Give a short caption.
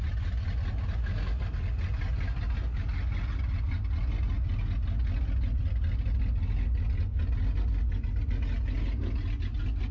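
Ford 302 Cleveland V8 idling with no exhaust fitted, running straight out of the pipes, with a heavy low note.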